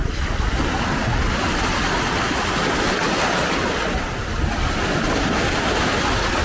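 Sea water washing and splashing with wind buffeting the microphone over a steady low rumble.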